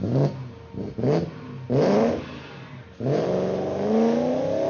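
G-Power centrifugal-supercharged BMW M3 E92 V8 blipped in four short revs, then pulled up in one longer rising rev over the last two seconds. A short hiss from the supercharger's blow-off valve comes at the top of each blip.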